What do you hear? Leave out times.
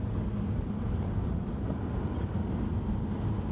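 BMW 118d's four-cylinder diesel engine under way at track speed, heard from inside the cabin, its pitch climbing and dropping back several times, over heavy road and wind noise.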